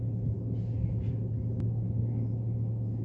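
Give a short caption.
Boeing 757-200 jet airliner passing high overhead, heard as a steady low rumble with a faint steady hum.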